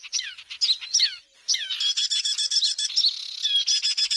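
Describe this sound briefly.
Recorded lure call of small songbirds: dense, rapid, high-pitched chirping and trilling that goes on continuously with only brief pauses, a track played to draw small birds in.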